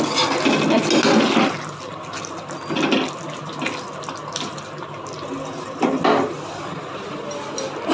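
Perforated metal spoon stirring thick soya curry in a metal kadhai: wet sloshing of the gravy with a few sharp clinks of spoon against pan.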